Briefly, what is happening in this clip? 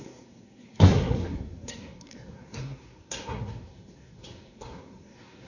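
Knocks and bumps as a canister vacuum cleaner and its hose are picked up and carried, switched off.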